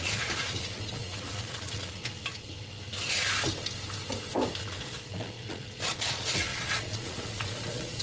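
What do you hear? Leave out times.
Wooden spatula stirring peanuts and sugar in a metal pan on a gas stove.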